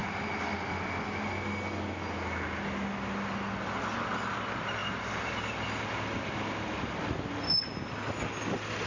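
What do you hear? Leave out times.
A city transit bus running.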